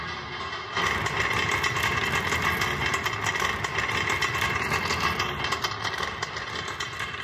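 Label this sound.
mechanical rumble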